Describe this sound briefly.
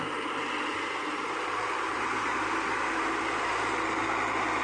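Tata Hitachi EX200LC hydraulic excavator's diesel engine running steadily under digging load.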